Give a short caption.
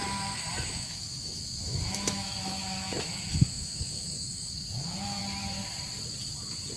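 Frogs calling.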